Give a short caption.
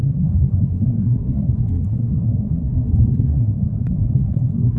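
Car driving at steady speed, heard from inside the cabin: a continuous low rumble of engine and road noise.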